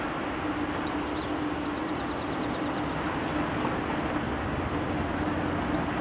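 Steady hum of a distant Renfe class 447 electric train standing at the station, one low even tone over a broad haze, with a short, rapid high trill about two seconds in.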